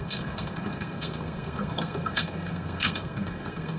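Typing on a computer keyboard: faint, irregular keystrokes with uneven gaps between them.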